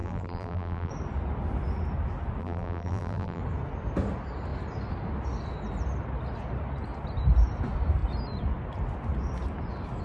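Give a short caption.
Small birds chirping in short, scattered calls over a steady low rumble.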